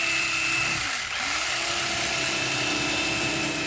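Black & Decker corded electric fillet knife running as its reciprocating blades cut through a bass fillet. The motor winds down briefly about a second in, then picks back up and runs steadily.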